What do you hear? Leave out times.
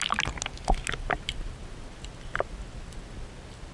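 Camera in a waterproof housing going into seawater: low thuds and sloshing as it breaks the surface.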